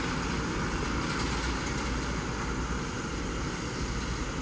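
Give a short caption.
Distant diesel locomotive approaching, its engine a steady low rumble.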